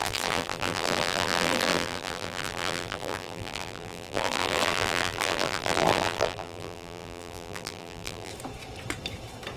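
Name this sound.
plastic bag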